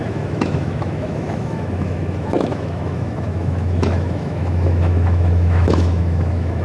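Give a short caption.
Tennis rally.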